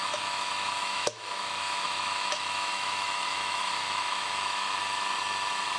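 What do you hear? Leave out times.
Electric vacuum pump running steadily as it evacuates a vacuum chamber, with a steady whine over a low hum.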